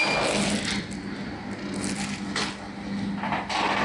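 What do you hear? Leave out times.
Motor of a motorised projector screen running with a faint, steady low hum as the screen unrolls.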